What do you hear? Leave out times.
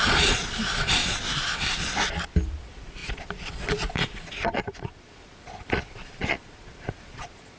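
Handling noise from a small action camera.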